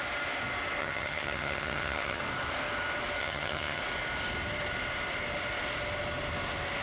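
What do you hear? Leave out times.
Boeing 747SP's four jet engines running at taxi power as the airliner rolls past.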